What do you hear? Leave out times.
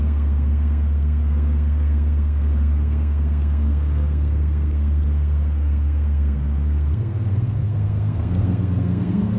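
Yamaha jet ski running under way, a steady engine drone over rushing water and spray.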